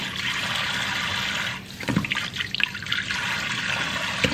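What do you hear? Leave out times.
Kitchen faucet running in a steady stream into a stainless steel sink as frosted king crab legs are rinsed under it, with a few short knocks of shell and hands against the sink.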